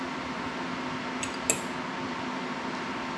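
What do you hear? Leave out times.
Small clicks and taps of tools and parts being handled on a work table.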